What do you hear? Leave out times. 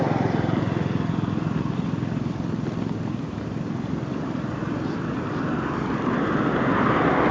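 Road traffic: a vehicle passing on the road.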